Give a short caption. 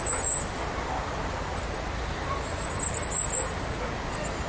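Rural outdoor ambience.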